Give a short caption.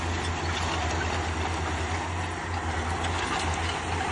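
Bulldozer's diesel engine running steadily with a rapid low throb, with occasional short clanks over it.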